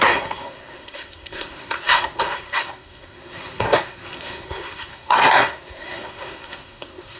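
Hard 3D-printed PLA mold shell pieces knocking and clattering as they are pulled off a plaster mold and set down on a wooden board. There are a few separate knocks, and the loudest comes about five seconds in.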